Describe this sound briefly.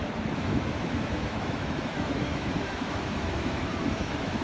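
Ocean surf breaking steadily, with wind buffeting the microphone in a low, choppy rumble.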